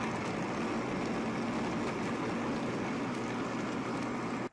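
Electric mixer grinder running at full speed, grinding green chillies: a loud, steady motor whirr that cuts off suddenly near the end when it is switched off.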